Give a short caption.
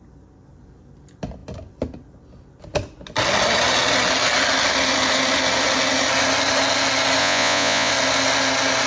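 Magic Bullet Mini personal blender: a few clicks and knocks as the cup is set onto the base.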